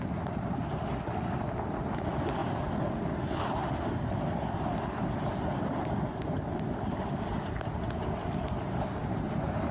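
Heavy wind buffeting the microphone, with water rushing and splashing along the hull of a J/24 keelboat under sail. The sound is a steady, loud rush that cuts off suddenly near the end.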